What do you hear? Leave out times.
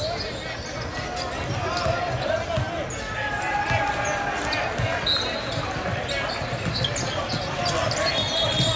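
A basketball being dribbled and bouncing on a hardwood court during play, with players and spectators calling out and talking.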